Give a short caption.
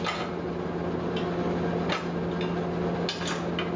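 Metal clanking on a steel welding table as hot steel plates are set down and a heavy angle iron is laid over them and clamped with locking C-clamps.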